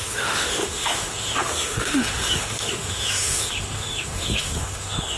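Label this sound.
chicken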